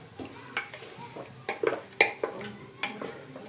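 Spatula scraping and knocking irregularly against the inside of an aluminium pressure cooker pot as spiced duck meat is stirred and fried in oil, with a sizzle under it. The sharpest knock comes about halfway through.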